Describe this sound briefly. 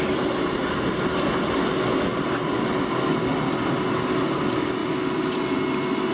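Narrow-gauge battery-electric locomotive running slowly on 2 ft gauge track: a steady electric motor whine with wheel clicks over the rail joints, growing louder as it comes close.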